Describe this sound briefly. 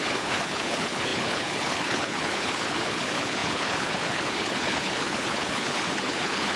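Steady rush of a big river in monsoon flood, a fast, muddy, silt-laden torrent running at full spate.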